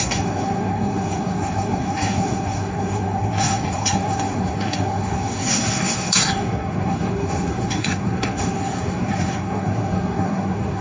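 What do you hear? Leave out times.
Steady mechanical hum of kitchen equipment, with a few light clinks and scrapes of a serving spoon on a ceramic plate as rice is spooned onto it.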